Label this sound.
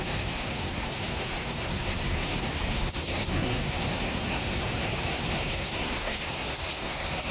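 rain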